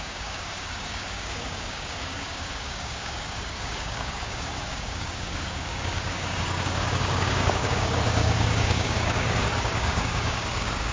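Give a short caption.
Shallow river running over a rocky riffle, a steady rush of water.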